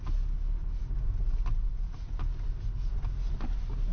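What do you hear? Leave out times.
Mahindra Scorpio N driving over a rough unpaved mountain road: a steady low engine and road rumble with scattered knocks and rattles from the bumps.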